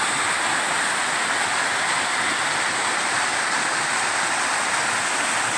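Waterfall and rocky stream: a steady, even rush of falling and flowing water.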